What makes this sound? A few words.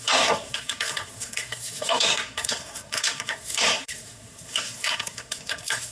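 wrench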